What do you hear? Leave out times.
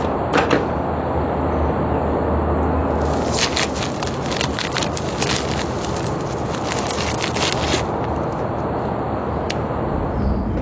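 Thin aluminium foil grill trays handled by hand.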